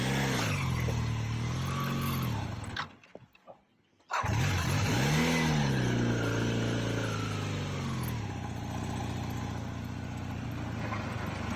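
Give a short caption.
Honda CB450T Hawk's parallel-twin engine running roughly.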